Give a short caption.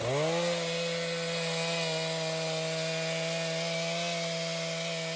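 Large professional two-stroke chainsaw dropping back from full throttle.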